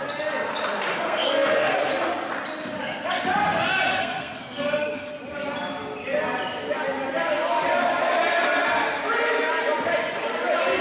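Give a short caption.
Spectators and players talking and calling out in an echoing school gym, with a basketball being dribbled on the hardwood.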